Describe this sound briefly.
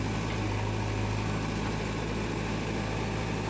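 JCB 3DX backhoe loader's diesel engine running steadily under load as it works its backhoe.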